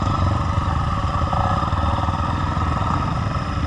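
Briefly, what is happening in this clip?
Off-road motorcycle engine heard from on board while riding a dirt trail.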